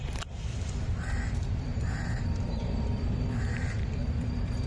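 Crows cawing: short caws about a second apart, over a steady low rumble, with a couple of sharp clicks at the very start.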